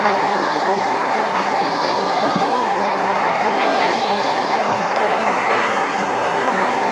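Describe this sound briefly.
Handheld gas torch burning with a steady hiss as its flame chars the pine stair steps.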